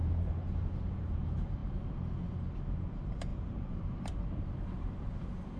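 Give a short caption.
Coins clinking into the slot of an old ramen vending machine.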